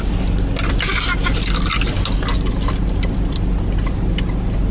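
Coffee being sipped through a plastic straw from a can: a short slurp about a second in, then a few small mouth clicks and swallows, over a steady low hum.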